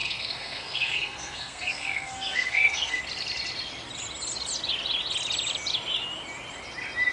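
Several birds singing and calling together in a garden: overlapping short chirps, whistled phrases and quick trills, with a faint outdoor background hum.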